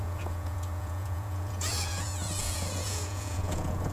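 A steady low hum throughout, with a rustling, scraping noise from about two seconds in that lasts just under two seconds.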